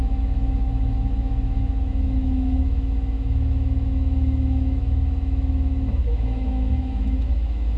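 Hyundai Robex 220-9A LC excavator running steadily under load, heard from inside its cab as a deep engine rumble. A hydraulic tone rises and falls back several times as the arm and bucket are worked, compacting a trench.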